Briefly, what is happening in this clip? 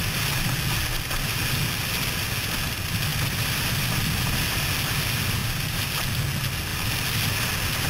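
Wind buffeting the microphone in a low, steady rumble, with water rushing under a windsurf board sailing through chop.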